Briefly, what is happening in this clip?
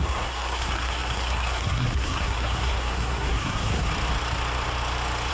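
John Deere snowblower's engine running steadily under load while the machine throws snow.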